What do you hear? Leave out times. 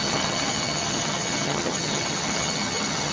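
Jet engine running under thrust.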